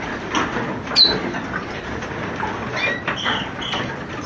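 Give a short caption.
Caged canaries and finches calling with scattered short chirps and tweets, and wings fluttering as birds fly about inside the cages.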